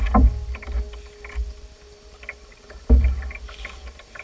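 Wooden canoe being paddled on calm water: paddle strokes with a low thump and water swish at the start and again about three seconds in, quieter between strokes.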